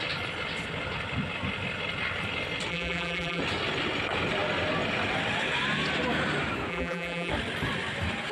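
Murmur of voices and outdoor background noise, then near the end a single short, loud toot of a vehicle horn.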